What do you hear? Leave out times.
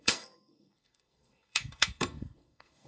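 Sharp plastic snaps and clacks of a toy gun's action being worked by hand.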